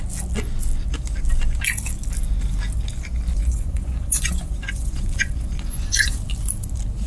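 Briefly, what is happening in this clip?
Close-up eating sounds: wet chewing and mouth smacks as rice is eaten by hand, heard as many faint, irregular clicks.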